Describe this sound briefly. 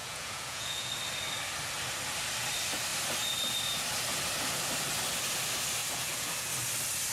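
Steam locomotive 63395, a Q6 0-8-0 freight engine, coming through at the head of a goods train of wagons.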